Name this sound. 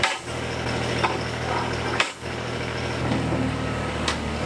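diesel engine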